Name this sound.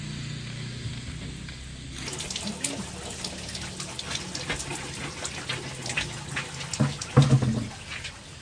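running water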